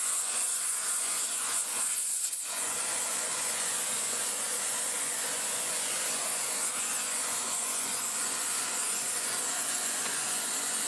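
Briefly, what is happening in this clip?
Gas spray-welding torch flame hissing steadily while fusing a thin build-up of nickel weld onto a cast iron cylinder head.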